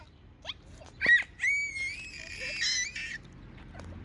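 A toddler's high-pitched squeals of delight: a short, sharp squeal a little over a second in, then a longer held squeal of about two seconds.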